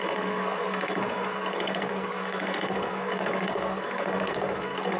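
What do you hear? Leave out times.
Milling machine driving a gear hob, cutting the teeth of a small steel gear blank under coolant: a steady machine hum and whine.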